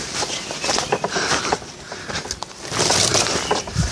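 Footsteps through woodland undergrowth, leaves and twigs crackling underfoot in irregular clicks, with a louder rustle about three seconds in.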